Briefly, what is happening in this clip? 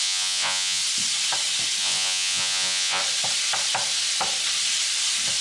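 Minced meat and onion sizzling in oil in a frying pan, with a steady hiss, and frequent short clicks and scrapes from wooden tongs stirring and breaking up the meat against the pan.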